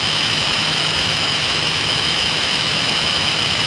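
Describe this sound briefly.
Kawasaki ZR-7S air-cooled inline-four motorcycle engine pulling up through the revs.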